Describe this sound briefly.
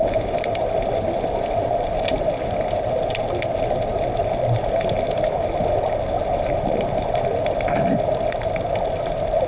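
Underwater reef ambience: a steady, muffled rush of water noise with faint clicks scattered through it.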